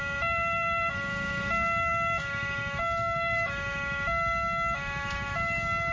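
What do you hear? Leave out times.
Railway level-crossing warning siren sounding continuously, stepping back and forth between a higher and a lower note, warning that a train is coming and the barrier is closed. A steady low rumble runs beneath it.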